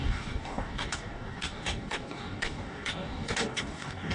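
Knife blade scraping and striking the scales of a large catla carp on a wooden chopping block: an irregular run of about a dozen sharp clicks.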